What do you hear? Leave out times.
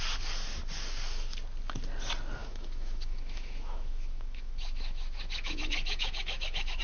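Hands rubbing paper: a glued plaid cardstock panel pressed and smoothed flat onto a card base with the fingers, a dry brushing rasp in repeated strokes. The handling goes on with a small paper piece and a glue bottle, ending in a light tap.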